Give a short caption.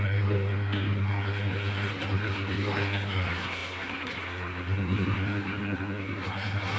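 Water running and pouring into a steel kitchen sink as rice is rinsed in a steel bowl and the wash water is drained off.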